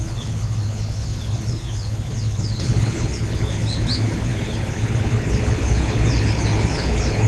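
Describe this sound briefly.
Small birds chirping again and again over a low, steady hum.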